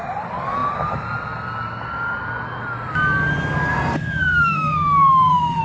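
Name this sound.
fire truck siren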